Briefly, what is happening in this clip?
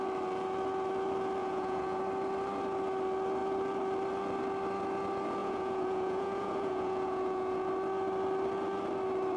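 Drag-racing motorcycle engine held at high, steady revs during a burnout.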